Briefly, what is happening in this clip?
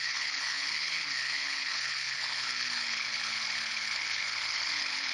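Small pull-start model engine of a rebuilt diesel-electric model tram running continuously on its first start.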